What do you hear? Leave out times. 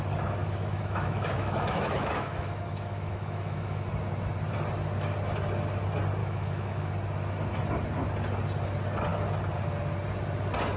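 Diesel engine of a demolition excavator running steadily.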